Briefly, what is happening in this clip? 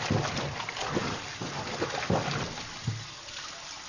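Tap water running into a stainless steel sink full of raw chicken feet.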